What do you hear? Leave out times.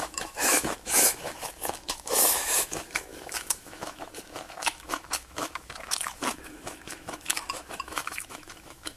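Close-miked eating: chewing mouth sounds, with chopsticks clicking against a ceramic rice bowl.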